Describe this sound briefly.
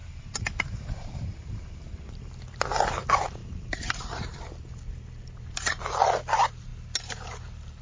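Metal spoon scraping and clinking against a large steel bowl as raw chicken pieces and cut brinjal are mixed together. A few sharp clinks come first.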